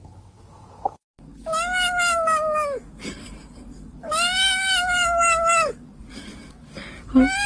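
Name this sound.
cat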